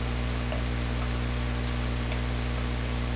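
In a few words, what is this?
computer keyboard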